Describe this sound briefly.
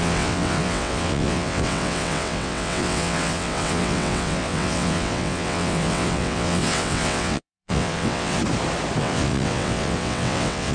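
Wind rushing over the camcorder microphone on a moving motorboat.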